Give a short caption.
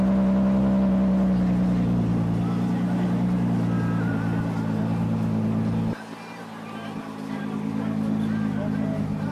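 Ford GT's twin-turbo V6 running loudly at a steady, constant pitch.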